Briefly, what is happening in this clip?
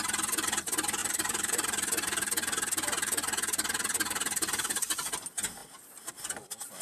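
1975 Rolls-Royce 6.75-litre V8 running steadily at idle.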